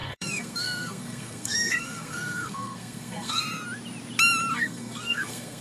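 Young kittens mewing: a string of short, thin, quiet mews, each rising then falling in pitch, about ten of them in quick succession.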